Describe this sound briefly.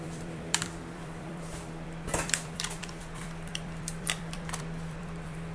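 Scattered light metallic clicks and taps of a 13 mm wrench working a bolt on the VR6 engine's timing chain guide, over a steady low background hum.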